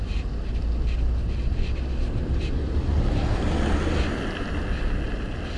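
Wind rumbling on the microphone of a moving bicycle, with a car passing close by: its tyre and engine noise swells about three seconds in and fades again a second or two later.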